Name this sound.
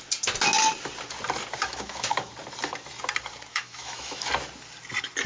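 junction box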